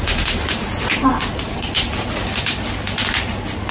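Bubble wrap being handled and pulled from around a metal candle stand: irregular sharp crinkles and crackles of plastic.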